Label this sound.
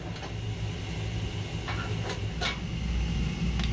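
drill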